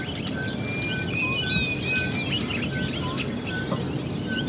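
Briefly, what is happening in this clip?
Steady high-pitched insect drone over dry bush.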